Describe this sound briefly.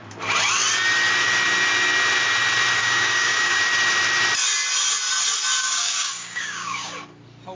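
Makita cordless metal-cutting circular saws with cold-cut blades cutting through a thin steel strip, in two cuts.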